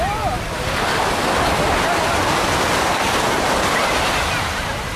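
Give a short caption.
Small waves breaking on a sandy shore.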